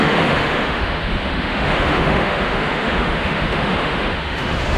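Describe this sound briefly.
Small sea waves breaking and washing up a sandy beach.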